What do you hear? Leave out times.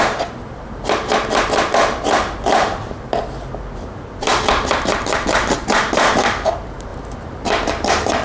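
Kitchen knife slicing an onion finely on a plastic cutting board.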